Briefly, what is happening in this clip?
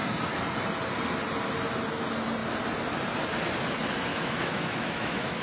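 A convoy of heavy snow plow trucks driving past one after another, their diesel engines running and front plow blades pushing and scraping snow along the road surface: a loud, steady noise with engine hums coming and going as each truck passes.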